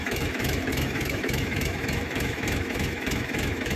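Heavy diesel engine running steadily with a low, even throb.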